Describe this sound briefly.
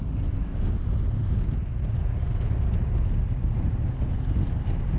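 Car driving at highway speed: a steady low rumble of engine and road noise.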